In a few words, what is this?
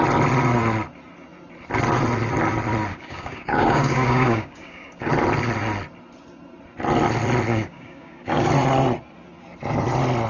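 dog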